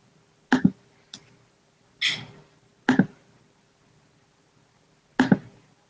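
Computer mouse clicks: three quick double clicks about two and a half seconds apart, with a soft breath between the first two.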